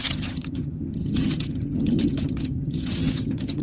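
Spent brass pistol casings clinking and tinkling against one another, a rapid run of light metallic clicks with a high ring, over a low steady drone.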